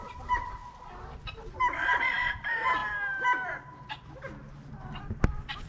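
Free-ranging chickens clucking, with a rooster crowing once about two seconds in. A single sharp knock comes about five and a half seconds in.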